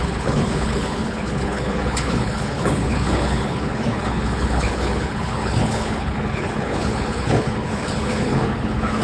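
Soap plodder (screw extruder) running steadily as it extrudes a continuous bar of soap: an even, low machine drone with a steady hum and a few light clicks.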